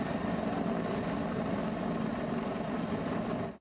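Steady, loud rushing noise of breaking surf with wind on the microphone, which cuts off suddenly near the end.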